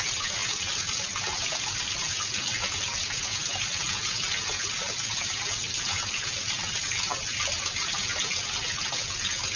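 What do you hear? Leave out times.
Small garden fish-pond waterfall: water spilling over a stone ledge into the pond, a steady, unchanging splash.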